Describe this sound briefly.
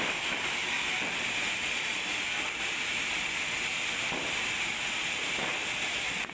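Ground spinner firework (chakkar) burning: a steady, loud hiss of spraying sparks with a few faint crackles.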